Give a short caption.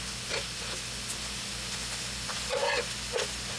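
Metal slotted spatula scraping and tapping on a nonstick frying pan as potato pancakes frying in oil are turned over, over a faint sizzle.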